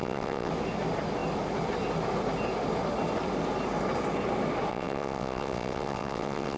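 Heidelberg Speedmaster sheet-fed offset printing press running at production speed: a steady, loud, dense mechanical clatter of its printing units and ink rollers, with a faint short high tone repeating about twice a second.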